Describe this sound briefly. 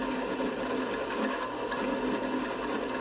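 Drill press running steadily, its bit drilling out the rivets of a steel V8 engine-mount clamshell.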